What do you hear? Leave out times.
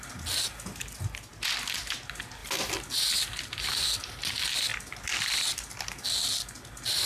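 Nylon zip ties being pulled tight around a bundle of plastic rods: a series of short ratcheting zips.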